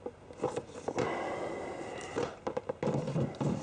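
VHS tape cases being handled and moved on a shelf: a series of short clicks and clacks, the loudest about a second in and again near two and a half seconds, with a quick cluster just after three seconds.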